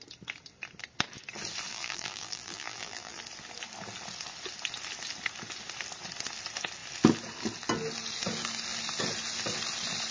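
Chopped onion frying in hot oil with tempering spices: a steady sizzle that starts suddenly about a second in as the onion hits the pan. In the last few seconds a spoon knocks and scrapes as the onion is stirred.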